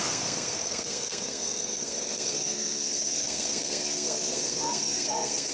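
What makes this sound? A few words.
chainsaw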